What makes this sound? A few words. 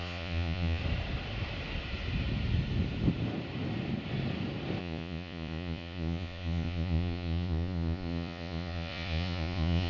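jet engine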